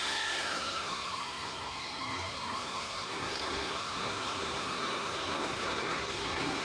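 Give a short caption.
Power drill spinning a 10 mm (3/8-inch) wooden rod through a dowel jig, where a clamped planer blade shaves it round.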